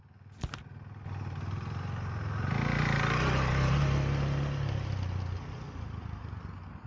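Husqvarna Svartpilen 401 single-cylinder motorcycle engine running as the bike passes by. It grows louder to a peak about three and a half seconds in, then slowly fades. A short sharp click comes about half a second in.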